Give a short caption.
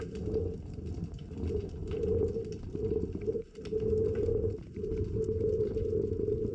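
Underwater sound picked up by a camera in seawater.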